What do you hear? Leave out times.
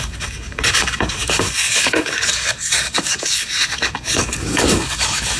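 Soft rustling and light taps of an old photograph and a card being handled and slid into a paper pocket in a handmade journal.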